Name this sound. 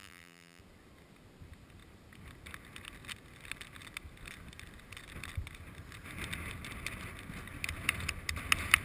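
zip line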